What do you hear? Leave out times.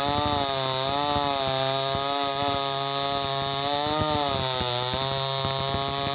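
Stihl 070 two-stroke chainsaw cutting into a mango log, its engine pitch dipping and recovering as the chain loads in the cut. From about a quarter to under half way in, the engine sound turns rough and uneven before settling back into the steady cutting note.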